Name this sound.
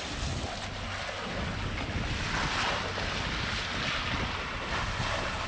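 wind and waves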